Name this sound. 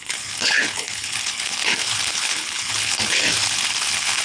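frying rice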